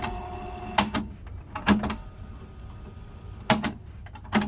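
Transport buttons of a Technics RS-D190W cassette deck being pressed: sharp mechanical clicks every second or so, some in quick pairs.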